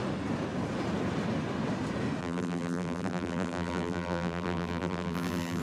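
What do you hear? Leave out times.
Loaded railroad flatcars of a freight train rolling past close by, steel wheels clicking rhythmically over the rail joints under a steady rumble.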